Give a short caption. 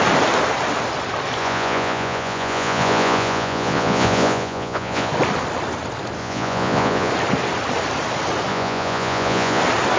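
Ocean surf.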